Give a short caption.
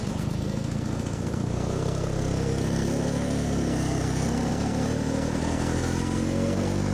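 A vintage Vespa scooter's two-stroke single-cylinder engine running under way with wind rushing over the microphone.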